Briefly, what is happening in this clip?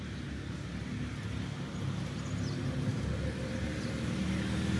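A passing motor vehicle's engine running, growing gradually louder as it approaches.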